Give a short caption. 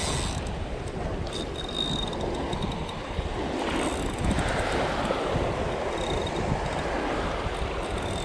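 Spinning fishing reel running as a hooked shark is fought on the line, over steady wind and surf noise on the microphone.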